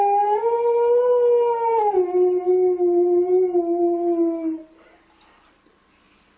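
A husky-type dog howling in one long howl of about five seconds. The howl rises a little at the start, drops in pitch about one and a half seconds in, then sinks slowly and stops.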